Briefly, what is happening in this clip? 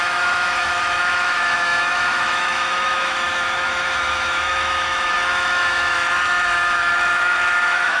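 The small battery-powered electric motor of a toy bubble truck running steadily as a high, even whine while it blows bubbles, freshly repaired and working properly.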